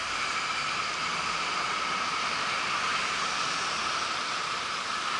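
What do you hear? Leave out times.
Steady rushing road and wind noise from a bicycle ride.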